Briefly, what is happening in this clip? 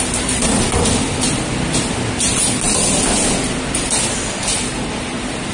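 Boxing gloves striking a hanging heavy bag in irregular flurries of punches, some hits landing in quick pairs.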